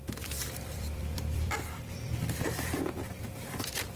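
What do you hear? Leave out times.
A square of origami paper being folded and creased by hand.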